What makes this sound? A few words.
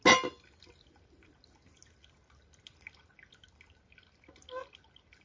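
cooking pot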